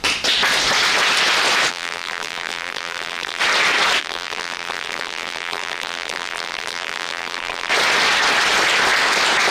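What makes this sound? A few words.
audience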